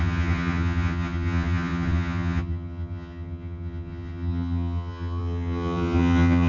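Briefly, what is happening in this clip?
Wind rushing over a hood-mounted camera's microphone, with the rumble of a Jeep Wrangler JK driving on a paved road.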